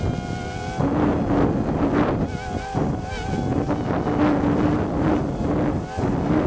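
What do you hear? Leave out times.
Small quadcopter's electric motors and propellers buzzing in flight, heard from the camera mounted on the craft, the pitch wavering up and down as the throttle changes.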